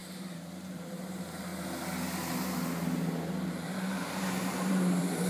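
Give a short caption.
CrossCountry Class 170 Turbostar diesel multiple unit running past: its diesel engines drone steadily under the rising hiss of wheels on rails.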